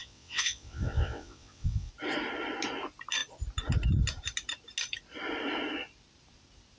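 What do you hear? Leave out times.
Steel wrenches clicking and clinking against the brass nozzle adapter of a Riello oil burner as a new nozzle is threaded in and snugged.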